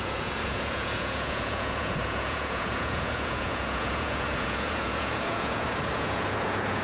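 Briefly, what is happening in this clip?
Engine of a small self-propelled rail maintenance machine running steadily as the machine rolls along the track.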